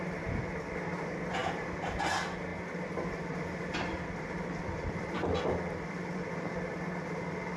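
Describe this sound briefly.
Plates and steel bowls being set down and handled on a table, giving a handful of separate sharp clinks over a steady low hum.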